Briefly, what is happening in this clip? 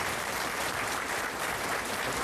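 Audience applauding.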